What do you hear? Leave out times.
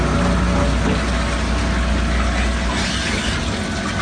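Star SR-32J CNC sliding head lathe cutting under a heavy flood of cutting oil, the oil gushing and splashing steadily over the tooling.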